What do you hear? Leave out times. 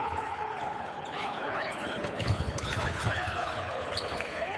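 Sabre fencers' shoes squeaking and thudding on the piste during footwork, with several heavy stamps, amid voices in the hall.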